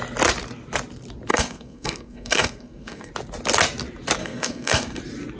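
Sharp snapping crackles, about one a second and five in all, with fainter crackles between, as the label and reflective coating is peeled and broken off a CD.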